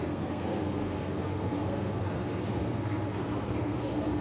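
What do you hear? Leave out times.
MTR M-Train electric multiple unit heard from inside the carriage while running: a steady rumble of wheels on rail with an even hum through it.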